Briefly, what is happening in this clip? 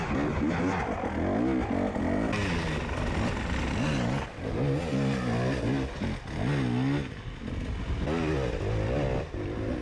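Enduro dirt bike engine being revved up and down again and again while riding over rough forest ground, its pitch rising and falling with each burst of throttle.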